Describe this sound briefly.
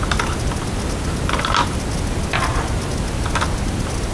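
Small metal screwdriver bits and tools clicking against each other and a plastic holder as a hand picks through them: scattered light clicks.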